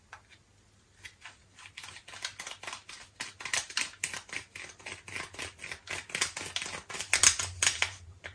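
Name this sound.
slime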